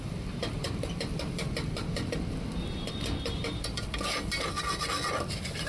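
Metal spatula scraping and tapping against an aluminium pot while stirring scrambled egg masala, about four strokes a second, heavier between three and a half and five and a half seconds in, over a steady low hum.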